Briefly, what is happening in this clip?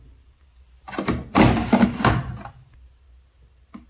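Plastic handling sounds.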